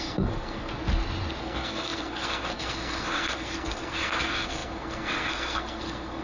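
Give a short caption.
Pressurized spray hissing steadily into a golf cart carburetor's float bowl to flush out loose rust and deposits.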